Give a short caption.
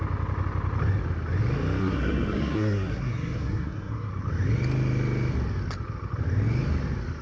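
Honda Rebel 1100's parallel-twin engine running at low speed, its revs repeatedly rising and falling as the throttle is opened and closed.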